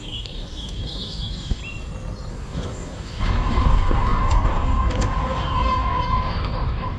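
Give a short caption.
Songbirds singing, many short repeated phrases, over faint outdoor background.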